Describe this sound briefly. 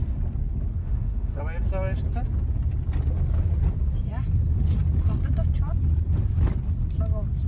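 Steady low road and engine rumble inside a moving car's cabin, with voices talking over it at times.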